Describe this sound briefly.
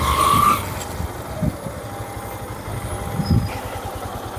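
After a brief silence, a Yamaha motorcycle engine runs with a low, rapid pulsing as the bike rides up and comes to a stop.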